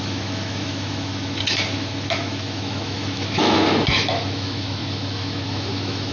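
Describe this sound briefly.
Metal spoon scraping and knocking against the sides of an aluminium pressure cooker while mixing rice.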